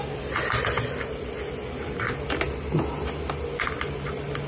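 Scattered small clicks and taps of a charger cable's round metal plug being handled and fitted to a battery pack's 3-pin charging port, over a faint steady hum.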